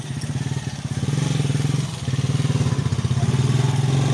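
Motorcycle engine running under way, a steady rapid pulsing that grows louder from about a second in.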